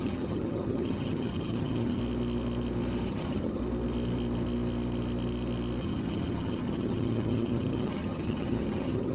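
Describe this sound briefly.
Electric bench grinder running with a steady hum while small pieces of antler are held against its stone wheel and ground down.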